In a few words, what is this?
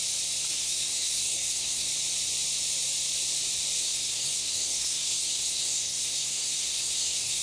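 insects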